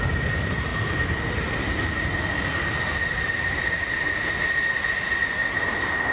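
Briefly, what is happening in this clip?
F-15 Eagle fighter jets taking off, their twin Pratt & Whitney F100 turbofans in afterburner: a steady high-pitched whine over a broad roar and low rumble.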